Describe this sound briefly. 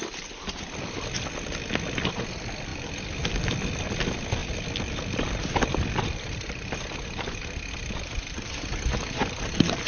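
Mountain bike descending a rough dirt and stone trail: tyres crunching over gravel and rocks, with the bike's chain and frame rattling and knocking over the bumps, over a steady low rumble.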